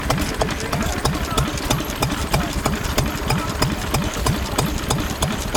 Burniston, UK - Stationary Engine ... Burniston and District Fair ...
Bamford Stationary Engine ... built in the 1940s ..? used to power pumps ... generators ... farm machinery ... open lavalier mics clipped to baseball cap ... warm sunny afternoon ...
29 August 2016